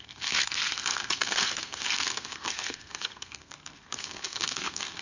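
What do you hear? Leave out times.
Clear plastic packaging crinkling and tearing as it is pulled open by hand, in two spells.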